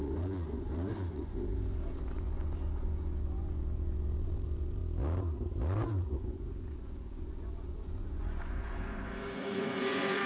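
Yamaha Apex snowmobile's 1000 cc engine with an aftermarket Bender exhaust idling, with two quick throttle blips about one and five and a half seconds in. Near the end it is running hard at high revs, its pitch falling as it passes.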